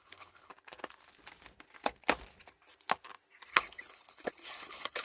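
A cardboard shipping box being opened: packing tape cut and torn, with crackling and rustling cardboard and several sharp knocks as the box is handled, the loudest a little over two, three and nearly four seconds in.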